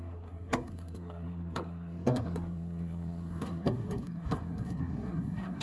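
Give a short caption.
A steady low motor hum that shifts pitch a couple of times.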